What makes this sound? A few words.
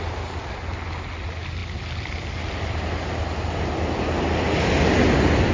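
sea waves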